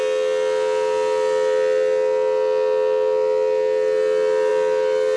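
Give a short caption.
Three-phase Federal Signal Thunderbolt dual-tone tornado siren sounding a steady tone at full speed, a loud held chord of two close pitches. Its loudness swells and fades slightly as the rotating horn turns toward and away.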